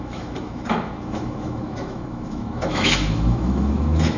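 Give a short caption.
About five light clicks and knocks of a bolt and nut being hand-fitted to the steel tubing of a ladder tree stand.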